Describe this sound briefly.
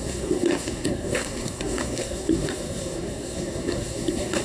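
A person crunching and chewing a piece of dry edible clay close to the mouth.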